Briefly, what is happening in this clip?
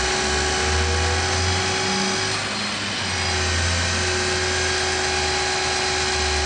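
Scania R490 crane truck running steadily to power its loader crane's hydraulics while the boom unfolds, with a constant whine over the engine and a low rumble that swells several times as the crane moves.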